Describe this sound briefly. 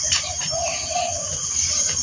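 Small birds chirping: short calls, each rising and falling, repeated at irregular intervals over a low background, with a few faint sharp clicks.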